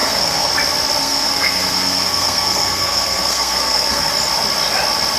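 Steady night chorus of crickets, a continuous high-pitched trill, with a few brief faint sounds from small animals scattered through it.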